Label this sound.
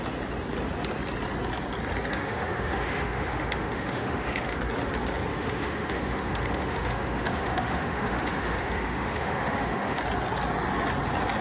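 model train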